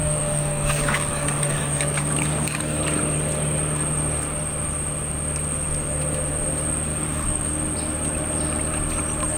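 Small wooden river boat's engine running steadily at an even speed, with a thin high whine over it.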